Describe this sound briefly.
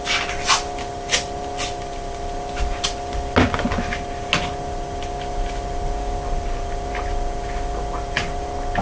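Handling noise of a large green sheet being held against a wooden frame and fixed with masking tape: rustles, scraping tape pulls and scattered taps.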